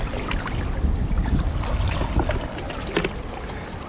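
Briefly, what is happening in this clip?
Wind buffeting the microphone over water lapping against shoreline rocks.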